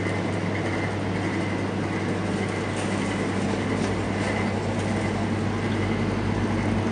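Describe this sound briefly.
Steady mechanical hum and whirr of a charcoal basket chicken grill machine running.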